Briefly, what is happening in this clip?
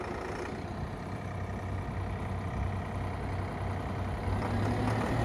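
Solis compact tractor's diesel engine running with its rear-mounted Wessex flail mower spinning as it mows grass.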